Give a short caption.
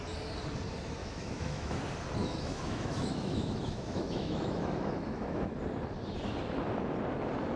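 Go-kart running at racing speed, heard from its own onboard camera: steady, loud motor and tyre noise on the concrete track.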